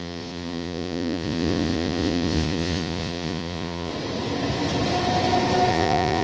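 Electric passenger train's coaches rolling past close by, a steady rumble of wheels on rails with some clickety-clack. In the last couple of seconds a whine of several steady pitches joins in and the sound grows louder.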